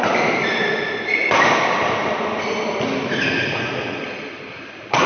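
Badminton racket strikes on a shuttlecock during a rally in a large hall: three sharp hits, about the start, about one and a half seconds in, and near the end, each ringing on in the hall's echo. Between the hits come short high squeaks from court shoes.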